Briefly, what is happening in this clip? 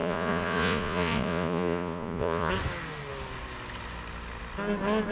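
Two-stroke snowmobile engine revving.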